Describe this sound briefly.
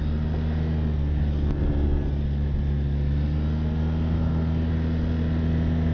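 Quad bike (ATV) engine running under way.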